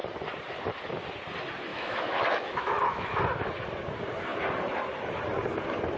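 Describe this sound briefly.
Jet noise from a Red Arrows BAE Hawk T1 flying a display.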